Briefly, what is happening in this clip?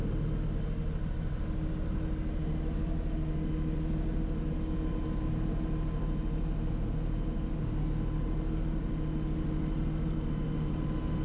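LS compact tractor's diesel engine running steadily, heard from inside the cab as the tractor is driven slowly.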